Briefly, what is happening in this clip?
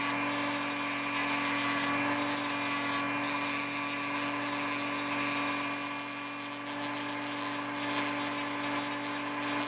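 Dremel rotary tool with a heavy-grade sanding barrel running at a steady whine while it is pressed lightly against a plastic puzzle piece, rasping off excess weld putty. The scraping swells and eases as the piece is worked against the spinning drum.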